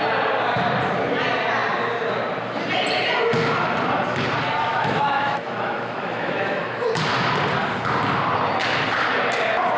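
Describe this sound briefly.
Volleyball being played indoors: repeated sharp smacks of the ball being served, passed and spiked, under players' shouts and calls, all echoing in a large gym.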